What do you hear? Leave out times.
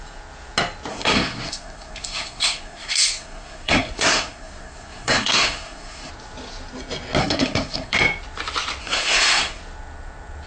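Telescoping steel drawer slides being handled, pulled apart and set down on a cutting mat: a string of sharp metallic clicks and clacks.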